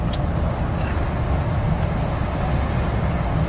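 Wind buffeting a phone microphone: a steady, unevenly fluttering low rumble.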